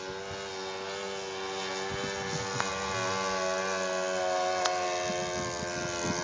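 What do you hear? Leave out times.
Saito 82 four-stroke glow engine and 13x6 propeller of a radio-controlled Super Decathlon model plane running in flight.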